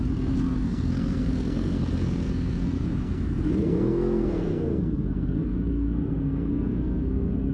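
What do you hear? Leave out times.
Sport bike engine running under the rider.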